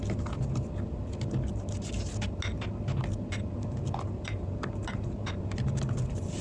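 Silicone pastry brush dabbing and spreading tahini on rolled-out dough, faint irregular taps and clicks, with one sharper click about two and a half seconds in.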